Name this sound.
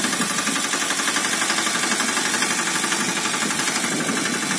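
tractor engine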